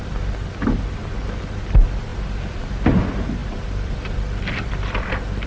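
Desk handling sounds over the hiss of an old film soundtrack. A sharp thump comes about one and a half seconds in, and a few lighter knocks follow. Then a short run of paper rustling and crinkling.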